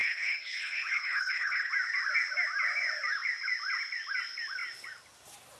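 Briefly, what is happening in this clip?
Bird chirping in a fast run of repeated rising-and-falling notes, over a steady high-pitched tone.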